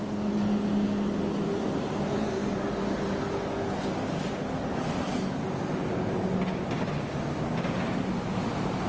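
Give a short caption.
Road traffic with a large vehicle's engine running close by.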